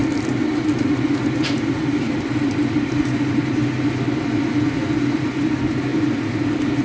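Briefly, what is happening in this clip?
A steady low mechanical hum that runs on without change.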